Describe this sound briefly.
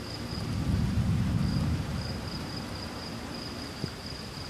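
Crickets chirping in a steady high trill.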